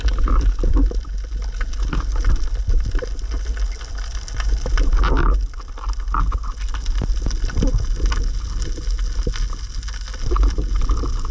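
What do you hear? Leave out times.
Underwater sound heard through an action camera's housing: a constant low rumble of water movement with many scattered clicks and knocks, a few of them louder.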